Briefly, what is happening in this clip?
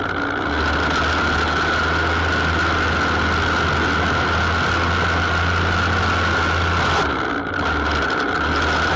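A string trimmer (weed eater) engine runs steadily under load as the line cuts grass along the base of a brick wall.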